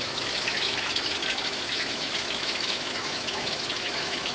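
Batter-coated small fish deep-frying in hot oil in a wok: a steady sizzling hiss with fine crackling.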